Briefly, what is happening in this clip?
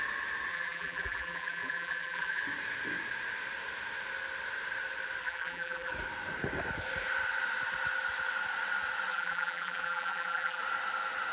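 16-inch DeWalt radial arm saw coasting down with its blade spinning free: a loud whine that falls slowly and steadily in pitch as the motor and blade lose speed.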